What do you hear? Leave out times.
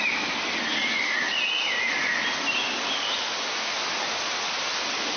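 Forest ambience: a songbird repeats short, quick, high-pitched warbling phrases over a steady background hiss.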